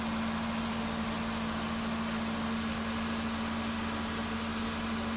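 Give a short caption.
John Deere 4430's six-cylinder turbo diesel engine running at a steady working speed as the tractor pulls a sprayer across the field, heard from inside the cab.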